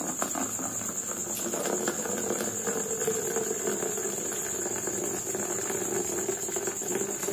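Water poured in a thin stream into a ceramic mug, splashing and gurgling, stopping just as the pour ends. A steady high cricket trill runs behind it.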